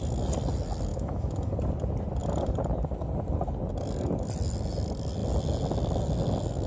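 Conventional fishing reel giving a fast, steady ratcheting click, with wind rumbling on the microphone.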